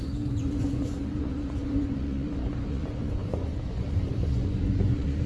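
Low, steady engine rumble with a constant hum, growing louder near the end.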